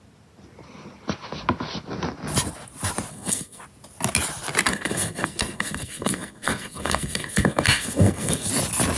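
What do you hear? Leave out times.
Fingers handling a DVD and its plastic case: a dense run of plastic clicks, scrapes and crackles.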